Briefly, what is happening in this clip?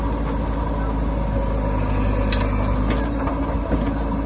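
JCB backhoe loader's diesel engine running steadily under hydraulic load as the bucket digs, lifts and swings a load of soil, with a few short sharp knocks of metal and stone.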